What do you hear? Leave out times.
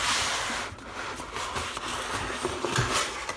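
Cardboard product boxes being handled and a box lid opened: scraping and rustling of cardboard, with a few sharp knocks.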